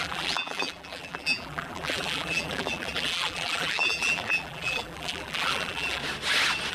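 Cored red clay bricks clinking sharply against each other as they are dropped one at a time into a microfiber pillowcase, a few distinct clinks with the cloth rustling between them.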